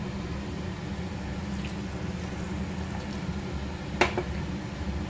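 Water bubbling as it comes to the boil around rice and peas in a kadai, over a steady low hum. A short sharp tap about four seconds in is the loudest sound.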